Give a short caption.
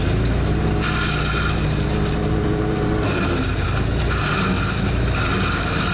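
Wood chipper's Honda GX390 single-cylinder petrol engine running at full throttle while leafy branches are fed in and chipped. The engine's pitch dips under the load and recovers several times.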